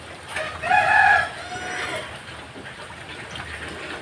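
A rooster crowing once in the background, starting a little after half a second in, with a fainter trailing end that dies away around two seconds in.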